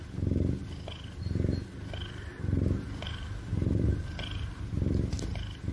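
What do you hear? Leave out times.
Oriental shorthair cat purring as it dozes off.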